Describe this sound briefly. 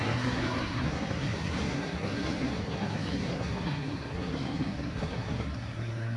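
Freight train cars rolling past, wheels clacking on the rails.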